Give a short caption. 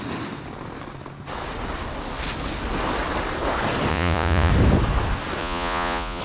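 Wind rushing over the microphone of a camera moving down a ski slope, mixed with the hiss and scrape of skis and a snowboard sliding on snow.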